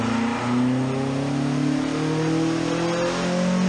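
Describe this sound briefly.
Ford Focus ST170 four-cylinder engine, breathing through individual throttle bodies, running on a rolling-road dyno.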